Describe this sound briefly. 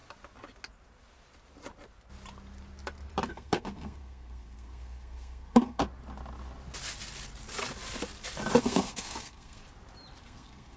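Hands moving a plastic toolbox and a portable compressor fridge on a wooden floor: scattered knocks, clicks and scrapes, a power cable being plugged in, and the fridge lid opening.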